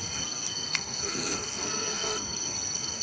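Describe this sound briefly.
Insects droning steadily at a high pitch in several held tones, over faint clicks and smacks of chewing and of fingers working rice and pork belly.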